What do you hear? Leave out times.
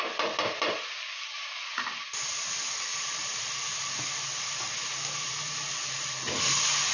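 Pork and jackfruit chunks sizzling as they fry in a metal pot, with scattered knocks and scrapes of a wooden spatula stirring against the pot.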